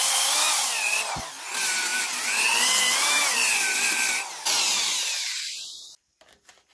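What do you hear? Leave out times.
Electric drill spinning a sanding disc on a backing pad against the cut ends of pine boards: a wavering motor whine over the rasp of abrasive on wood.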